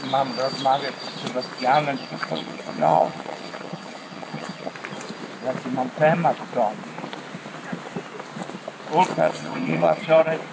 Hill park, Przemyśl, Poland - (110 BI) Eavsedropping Easter story
Binaural recording of two persons talking about Easter family encounters. The story doesn't contain any details about its actors, making it pretty absorbing, while being unharmful to its participants.
Recorded with Soundman OKM on Sony PCM D100